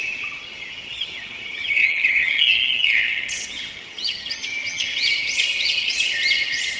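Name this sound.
birds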